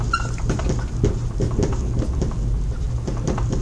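Dry-erase marker writing on a whiteboard: faint scratchy strokes with a few short high squeaks.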